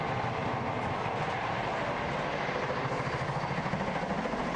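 Steady running noise of a passenger train carriage in motion, heard from inside the car.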